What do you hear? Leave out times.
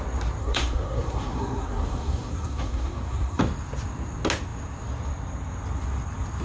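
Plastic push pins and trim clips clicking as they are pressed into a car's front bumper fascia and its mounting bracket by hand: four sharp clicks.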